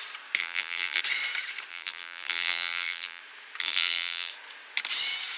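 Cordless driver with a 7 mm socket whirring in short runs, about five of them, with small clicks between, as it backs out the screws that hold the Sync 3 display in the dash.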